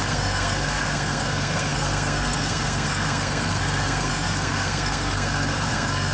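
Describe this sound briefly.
A steady low machine hum with a faint higher whine, unchanging in level, like a motor running.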